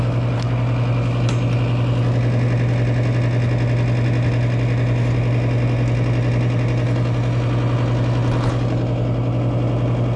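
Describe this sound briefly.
A running machine's steady low hum, with a few faint clicks and taps over it.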